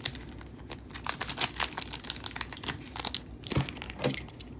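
Crinkling and tearing of a trading card pack wrapper being pulled open by hand, in irregular crackles; the packs are hard to open.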